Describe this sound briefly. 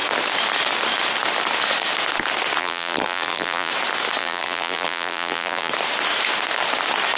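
Steady rain, its drops ticking on an open umbrella and on the fallen leaves, with many sharp single drop hits through an even hiss.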